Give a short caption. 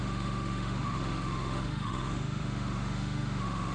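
Small engine running steadily to drive the Kranman log loader's hydraulic crane.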